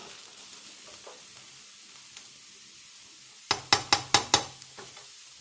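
Boiled, hulled soybeans tipped from a stainless steel strainer into a hot non-stick pan, sizzling faintly as the wet beans start to dry out. About three and a half seconds in, the strainer is knocked five times in quick succession against the pan to shake out the last beans.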